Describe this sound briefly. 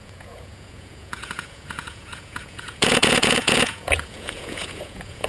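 Polarstar-powered airsoft M4 firing two full-auto bursts, very loud.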